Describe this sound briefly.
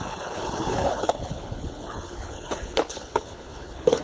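Skateboard wheels rolling on concrete, with several sharp clacks of the board striking the ground.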